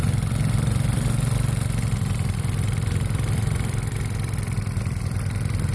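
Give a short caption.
Gasoline snowblower engine running steadily under load while its auger and chute throw snow.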